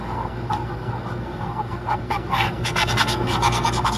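Marker scratching on paper in short colouring strokes. The strokes are scattered at first and become quick and dense about two-thirds of the way in, over a steady low hum.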